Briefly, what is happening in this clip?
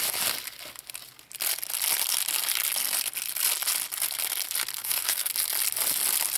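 Bubble wrap and clear plastic packaging crinkling and rustling as hands unwrap it, in irregular bursts.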